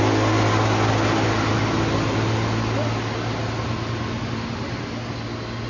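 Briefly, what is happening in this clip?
A motor vehicle passing by.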